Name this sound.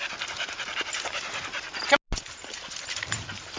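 dog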